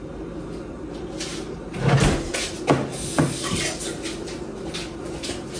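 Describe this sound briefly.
Off-camera household clatter: scattered clicks and several louder knocks and bangs, like cupboards opening and closing and dishes being handled, over a steady background hum.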